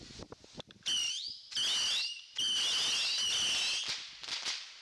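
Whistling firework rockets going off: three loud, high, wavering whistles in quick succession, starting about a second in, the last one the longest.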